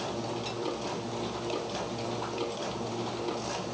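Small two-colour offset printing press running at a steady pace, its inking rollers turning, giving an even mechanical hum.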